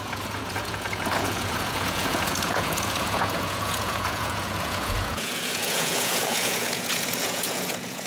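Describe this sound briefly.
Scale RC semi-trucks driving over dirt: faint tyre crunch and small scattered clicks over outdoor background noise.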